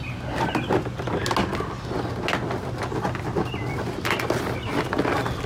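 Scattered sharp clicks and taps of a vinyl siding outside-corner piece being pressed into the siding's channels, with faint bird chirps in the background.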